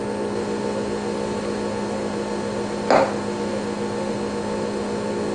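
Steady low electrical hum, with one sharp click about two and a half seconds in.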